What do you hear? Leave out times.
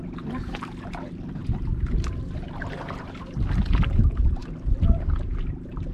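Water lapping and slapping against the hull of a small wooden outrigger boat, with gusts of wind buffeting the microphone and a faint steady hum underneath.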